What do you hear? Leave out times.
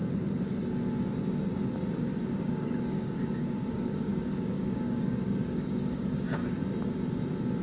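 Steady low drone inside a jet airliner's cabin from its engines at idle as it taxis to the gate.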